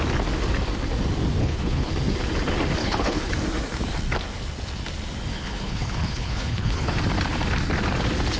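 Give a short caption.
Wind buffeting the microphone while riding a mountain bike downhill at speed, over steady tyre noise on the trail. Scattered short knocks and rattles come from the bike over bumps.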